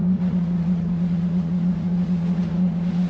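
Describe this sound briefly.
Jet ski engine running at speed on open water, its steady note stepping up or down slightly a few times as the throttle shifts. The hull's rushing wake and spray and wind on the microphone run under it.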